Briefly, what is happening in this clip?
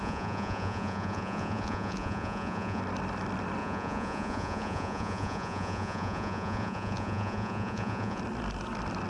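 Motorcycle engine running at road speed under a steady rush of wind and road noise on the bike-mounted microphone.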